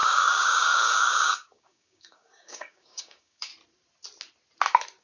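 Aerosol whipped-cream can spraying with a steady hiss that cuts off about one and a half seconds in. A few faint clicks and knocks follow.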